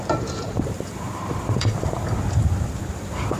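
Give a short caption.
Spatula knocking and scraping against a steel bowl as boiled rice is pushed out onto a pan: a handful of faint, irregular taps and clicks.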